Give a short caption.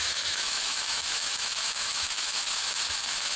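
Thin-sliced beef stir-frying over high heat in a non-stick frying pan: a steady, loud sizzle with the clatter of the meat being stirred and tossed.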